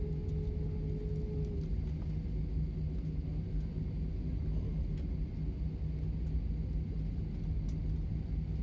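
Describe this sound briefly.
Airliner cabin noise while taxiing after landing: a steady low rumble of the jet engines at low power and the wheels rolling on the pavement, with a steady hum that fades in and out.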